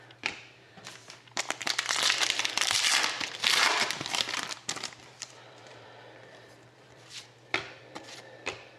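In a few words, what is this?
card pack wrapper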